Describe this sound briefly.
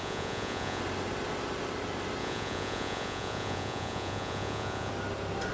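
Komatsu PC1250 excavator travelling on its steel crawler tracks.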